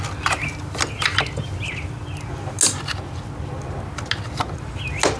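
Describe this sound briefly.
Scattered clicks and knocks of coil packs being worked loose by hand from the engine of a 2007 Volkswagen Eos.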